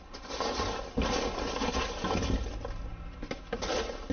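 Hands going through the contents of an unboxed subscription box: packaging rustling and being moved about, with several small clicks and clinks.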